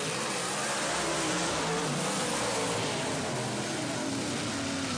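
A pack of dirt-track modified race cars running at speed on a dirt oval, their engines revving up and down together, a little louder in the middle as the cars pass closest.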